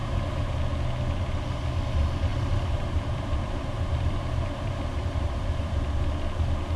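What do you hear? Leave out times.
Lancia Delta HF Turbo cruising at a steady speed, heard from inside the cabin: an even, low drone of engine and road noise.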